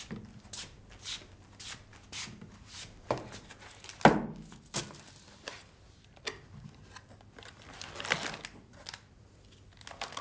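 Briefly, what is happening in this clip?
Cardboard box being torn open and wrapped bars crinkling as they are handled on a wooden table.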